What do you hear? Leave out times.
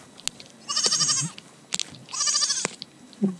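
Nigerian Dwarf goat kid bleating.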